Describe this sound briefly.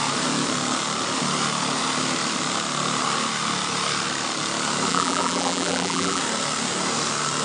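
Pneumatic air file fitted with 40-grit paper sanding down cured body filler on a door bottom, running steadily without a break.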